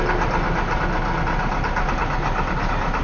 Poznan, Gorczyn, bus depot - bus idling and departing
throb of the bus engine, suspension hiss, trucks passing on the bridge above, sudden acceleration